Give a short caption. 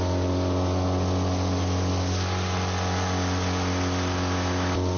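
Suzuki DF20 four-stroke outboard motor running at a steady, unchanging speed, pushing the boat along.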